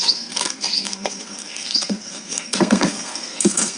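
Scissors cutting through the taped plastic-and-paper mailer: a handful of sharp snips and crackles, loudest as a cluster about three quarters of the way through. A few faint short bird chirps sound in the background.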